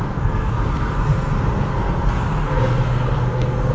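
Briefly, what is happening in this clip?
Steady engine drone and road noise heard from inside a car cruising at highway speed.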